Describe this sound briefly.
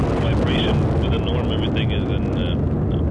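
Soyuz rocket's first-stage engines (four strap-on boosters and core engine) firing during ascent.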